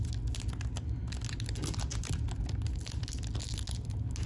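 Foil wrapper of an Upper Deck MVP hockey card pack crinkling and tearing as it is worked open by hand with some difficulty, in a run of irregular crackles with a louder rip near the end.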